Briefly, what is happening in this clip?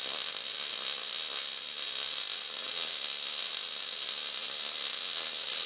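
MIG welding arc running a continuous bead on a steel wagon axle, welding the broken axle back together: a steady hiss with no break.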